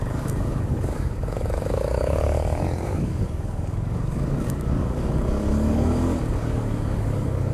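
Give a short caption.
Motorcycle engine running on an off-road trail, its note rising and falling with the throttle.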